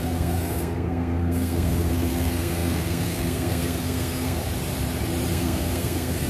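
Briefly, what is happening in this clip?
Compressed-air spray gun hissing steadily as it sprays black automotive lacquer.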